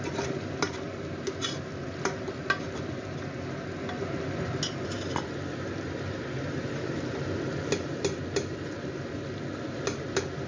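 A metal ladle stirring thick beef gravy in an open aluminium pressure cooker, clinking sharply and irregularly against the pot, over the steady bubbling of the gravy on the flame.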